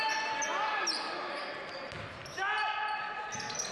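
Basketball sneakers squeaking on the hardwood gym floor in repeated short, rising squeals, with voices from players and crowd. There is a single sharp knock about two seconds in, and a burst of squeaks a little later.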